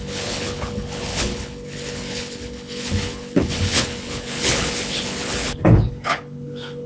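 Rustling and handling noises at a window and its curtain, then one loud knock about five and a half seconds in, like a wooden frame being shut.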